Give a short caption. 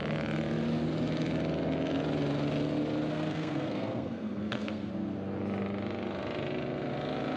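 Several car engines revving and accelerating, one after another, as cars pull away through an intersection, the pitch rising and falling with each gear and throttle change. Tyres hiss on the wet road underneath.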